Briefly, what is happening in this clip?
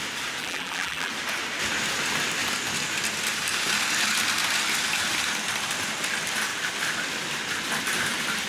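Model trains running on track: a steady whirring, rattling noise from a battery-powered Plarail Advance train's gear motor and an N-gauge electric model train.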